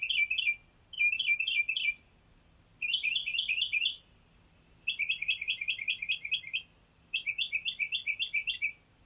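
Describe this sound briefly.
A small bird chirping.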